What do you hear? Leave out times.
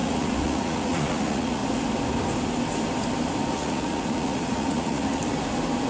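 Aquaflame Model 500 flame-polishing gas generator running with a steady hum and hiss and a faint steady whine, as it makes gas for the opened torch.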